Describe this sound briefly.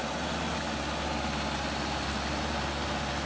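Kubota M6040SU tractor's diesel engine running steadily as the cage-wheeled tractor pushes through flooded paddy mud.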